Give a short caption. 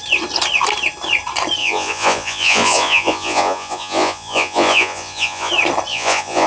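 Chickens clucking.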